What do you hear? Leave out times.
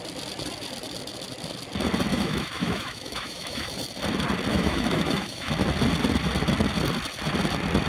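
Wind rushing over a bike-mounted camera's microphone with road and tyre noise, riding in a pro cycling peloton.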